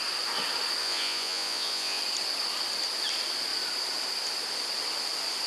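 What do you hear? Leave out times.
A steady high-pitched insect drone over a constant outdoor rushing hiss, with short bird chirps scattered through.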